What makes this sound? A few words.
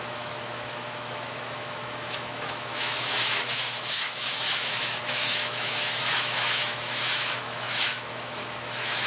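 sandpaper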